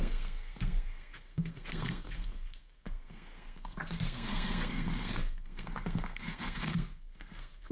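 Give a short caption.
A knife slitting the packing tape on a cardboard box: irregular scraping and cutting strokes, with occasional knocks of the box against the desk.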